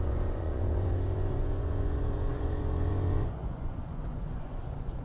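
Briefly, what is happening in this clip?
TVS Raider 125 single-cylinder engine running under way, its note slowly rising as it gathers speed, over a steady rumble of road and wind.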